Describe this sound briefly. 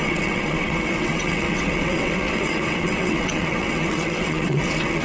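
Steady mechanical hum with a thin whine, as from a cordless handheld sewing machine's small motor running.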